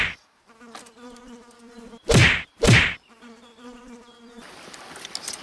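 A flying insect buzzing close to the microphone, a steady hum broken by three loud short thumps: one at the start and two in quick succession about two seconds in. The buzz stops near the end, where a voice begins.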